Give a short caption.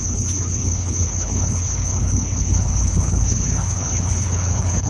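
Steady high-pitched insect chorus, a cricket-like trill held at one pitch without a break, over a low steady hum.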